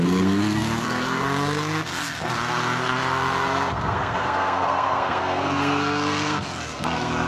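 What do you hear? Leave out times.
Porsche 911 rally car's air-cooled flat-six under hard acceleration.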